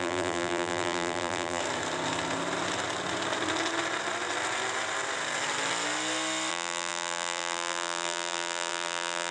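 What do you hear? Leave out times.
A square-body 4x4 pickup's gas engine at full throttle pulling a weighted sled.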